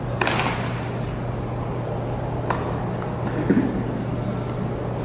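Two sharp tennis-ball impacts about two seconds apart, echoing in a large, mostly empty stadium, over a steady low hum. A brief, louder pitched sound follows about three and a half seconds in.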